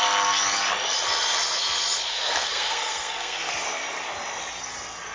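Sliding compound mitre saw starting up sharply and cutting through a small piece of wooden stair infill. The blade then winds down with a falling whine after the trigger is released.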